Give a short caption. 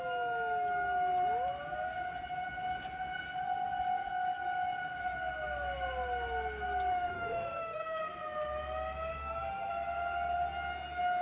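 Fire truck sirens sounding continuously.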